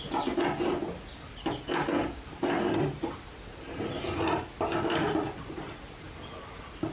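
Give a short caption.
Pencil scratching over rough, weathered pallet boards in a series of short, irregular strokes, tracing circles on the wood.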